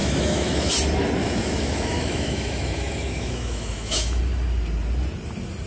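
A loaded dump truck's diesel engine rumbling heavily as it passes close by on a steep descent, with two short, sharp air-brake hisses, about half a second in and again about four seconds in. The rumble drops off near the end.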